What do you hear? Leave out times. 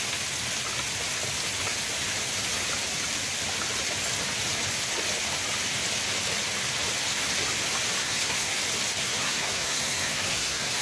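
Heavy wind-driven rain pouring down in a severe storm, with water sheeting off the roof edge; a steady, dense hiss that doesn't let up.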